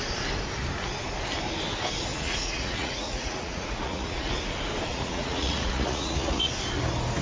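City street ambience: a steady wash of traffic noise, with a low engine hum coming in near the end.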